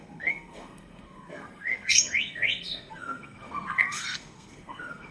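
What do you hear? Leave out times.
Oriental magpie-robin (kacer) calling: several loud, harsh, high-pitched bursts with short whistled notes and slurs in between. These are the challenge calls a kacer gives toward a rival, here right after its bath.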